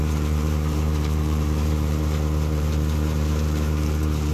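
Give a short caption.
John Deere tractor diesel engine running steadily at PTO speed, driving a forage blower as chopped corn silage is unloaded into it. A steady rushing hiss from the blower fan sits over the even engine note.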